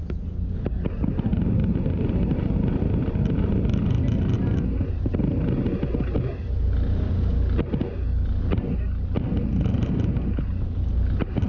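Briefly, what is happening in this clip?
Passenger hovercraft's engine and ducted propellers running loud and steady, heard from on board.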